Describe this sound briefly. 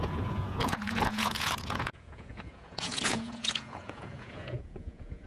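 Car tyre rolling over and crushing packaged food in several separate crushing bursts with crackling. The first is dry pasta crunching and cracking inside its plastic bag.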